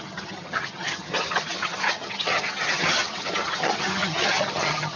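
Macaques scuffling and being dragged through dry leaf litter: a dense, scratchy rustling that grows louder about a second in and carries on in quick bursts.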